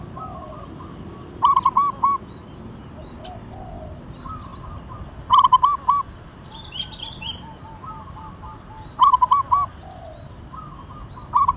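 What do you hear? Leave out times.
Zebra dove (perkutut) cooing.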